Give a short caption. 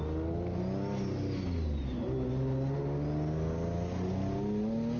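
Single-turbo Nissan G37's V6 under hard acceleration through several gear changes. Each pull rises in pitch with a climbing turbo whistle.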